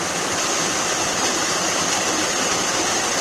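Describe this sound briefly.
Small waterfall pouring over rocks into a pool, a steady unbroken rush of falling and splashing water.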